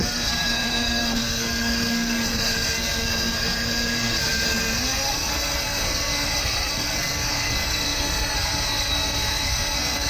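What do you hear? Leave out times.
Power drill running continuously as it bores into the steel frame of a Jeep TJ with an unlubricated high-speed-steel 1/4-20 drill-tap bit.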